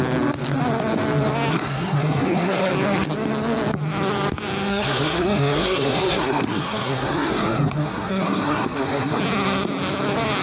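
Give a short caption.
A large colony of giant honey bees buzzing loudly, many wavering tones overlapping without a break, with bees flying close past the microphone around their open comb.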